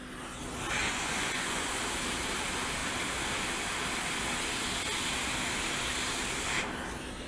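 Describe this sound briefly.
Quick 861DW hot air rework station blowing on a QFN chip to reflow its solder.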